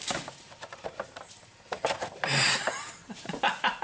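A cardboard-and-plastic Funko Pop box being handled, with irregular taps and clicks and a brief rustle about two and a half seconds in.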